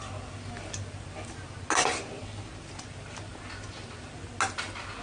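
Metal spoon clinking against a stainless steel bowl while spice-coated fish pieces are stirred. There is one sharp clink about one and a half seconds in and a lighter one near the end, over a faint low hum.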